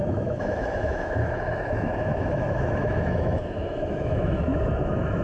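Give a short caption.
Muffled underwater noise picked up by a camera submerged with SNUBA divers.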